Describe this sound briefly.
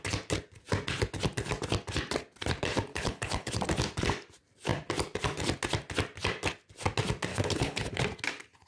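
A deck of oracle cards being shuffled by hand.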